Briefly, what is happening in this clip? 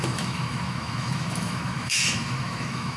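Scissors snipping through a dead plant stem.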